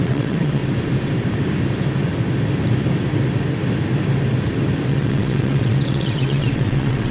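Steady low rumble of a passing freight train, running on without change.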